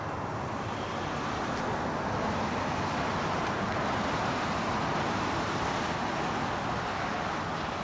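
Steady rushing noise of passing road traffic, swelling a little through the middle and easing slightly near the end.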